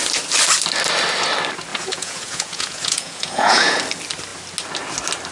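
Soft crinkling and scratching of a plastic blind-box pouch as a small plastic scalpel tool picks at it without cutting through, with a few scattered clicks and two or three breaths through the nose.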